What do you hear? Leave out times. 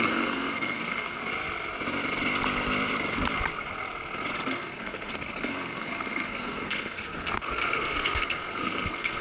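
Off-road dirt bike engine running under way on a tight trail, its pitch rising and falling with the throttle, heard through the camera's waterproof case. Several sharp knocks stand out over the engine at scattered moments.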